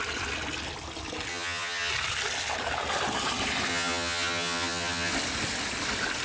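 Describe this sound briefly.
Water gushing from a garden hose into a plastic colander full of cut buffalo liver, with hands sloshing and stirring the pieces as they are rinsed.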